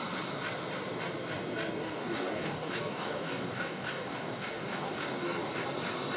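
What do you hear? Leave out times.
HO-scale model geared steam locomotive running along the track with fast, even chuffing and steam hiss.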